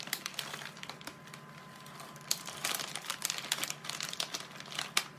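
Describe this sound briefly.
Crinkling of a pretzel snack bag as a hand rummages in it.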